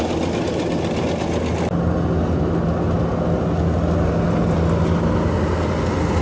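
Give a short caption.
Heavy diesel farm machinery running steadily, a combine harvester or tractor at work.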